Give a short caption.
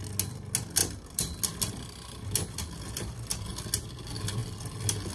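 Two Beyblade spinning tops, Vanish Fafnir and Cho-Z Valkyrie, whirring on the floor of a clear plastic stadium.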